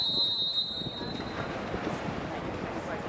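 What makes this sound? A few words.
whistle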